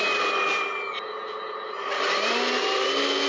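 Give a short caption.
Electric drive motor and gear train of a 1/14-scale RC 6x6 tractor truck whining as its wheels spin off the ground.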